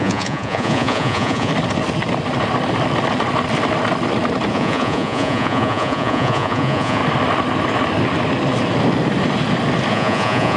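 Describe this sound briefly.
Steady rolling and wind noise of a mountain bike riding a dirt trail, picked up by an onboard action camera.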